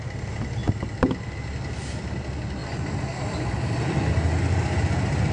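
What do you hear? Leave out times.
Inside a 2009 NABI 40-SFW transit bus.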